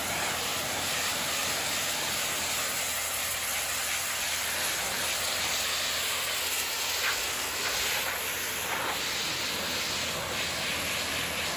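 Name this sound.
pressure washer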